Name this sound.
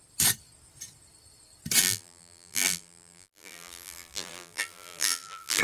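bricks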